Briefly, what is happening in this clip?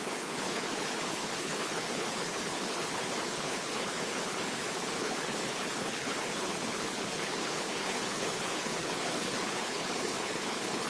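Inglis Falls, a waterfall on the Sydenham River, pouring in heavy spring meltwater flow: a steady, unbroken rush of falling water.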